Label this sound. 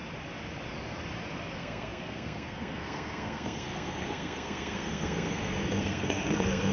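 traffic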